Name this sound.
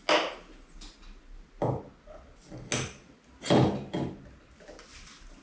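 drill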